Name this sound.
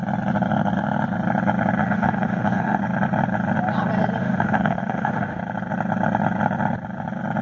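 vehicle engine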